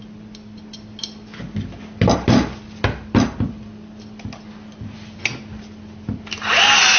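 Light metallic clicks and clinks as a stainless steel pop rivet is fitted through a steel strip and into the nose of a Milwaukee M12 2550-20 cordless rivet tool. Near the end the tool's motor whirs for about half a second, pulling the rivet.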